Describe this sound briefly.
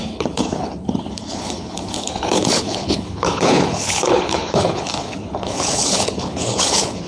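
Scissors cutting and scraping along packing tape on a cardboard box, with irregular snips, scrapes and crackles as the tape is slit and the box is handled.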